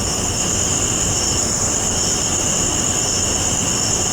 Soundscapes > Urban
250827 2938 PH Quiet night in a Filipino suburb
Quiet night in a Filipino suburb. I made this recording at about 2:00AM, from the terrace of a house located at Santa Monica Heights, which is a costal residential area near Calapan city (oriental Mindoro, Philippines). One can hear insects (mostly crickets as well as a slight hum, probably from the neighbours’ air conditioner. In the distance, dogs barking, geckos from time to time, some vehicles passing by, and in the second part of the file, some roosters slowly waking up. At #11:48, probably a bat flying over ? (please confirm if you know !) Recorded in August 2025 with an Olympus LS-P4 and a Rode Stereo videomic X (SVMX). Fade in/out applied in Audacity.
ambience, atmosphere, barking, bat, Calapan-city, calm, crickets, distant, dog, dogs, field-recording, gecko, general-noise, insects, night, Philippines, quiet, rooster, roosters, soundscape, suburb, suburban, vehicles